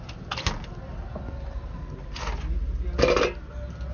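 Crows cawing a few times, short harsh calls with the loudest about three seconds in, over a steady low hum.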